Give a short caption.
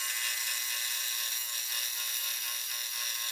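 Benchtop scroll saw running steadily, its reciprocating blade cutting a curved shape out of thin plywood.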